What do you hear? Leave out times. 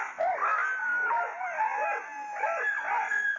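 Many caged dogs whining and howling at once, a dense chorus of overlapping rising and falling cries.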